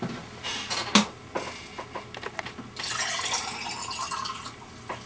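Liquid poured from a container into a tall drinking glass. The pour starts about halfway through and lasts about two seconds, after a few light knocks and clicks.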